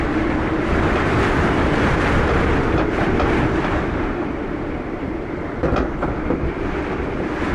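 Steady low rumble of wind ambience with a faint knock about five and a half seconds in.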